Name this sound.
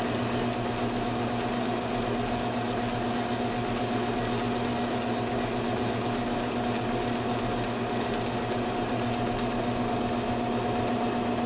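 lathe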